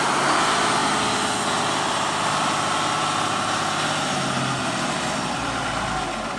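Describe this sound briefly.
1990 M931A2 military tractor truck's Cummins 6CTA8.3 diesel engine running as the truck drives, its pitch stepping up and down with changes in speed and gear.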